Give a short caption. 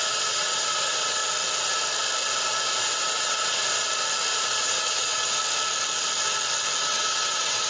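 Laser engraver etching a metal disc.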